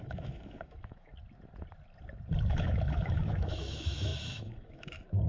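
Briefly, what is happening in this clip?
Scuba regulator breathing recorded underwater.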